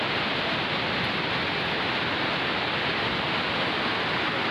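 Water pouring over the Wawa Dam spillway: a steady, loud rushing.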